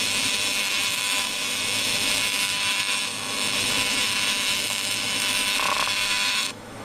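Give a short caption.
AC TIG welding arc on aluminum, from a Lincoln Square Wave TIG 200, buzzing steadily as a crack in the boat's hull is welded.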